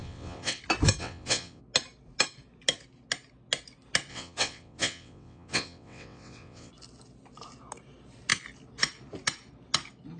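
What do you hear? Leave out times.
Metal fork clinking and tapping against a dinner plate while food is eaten.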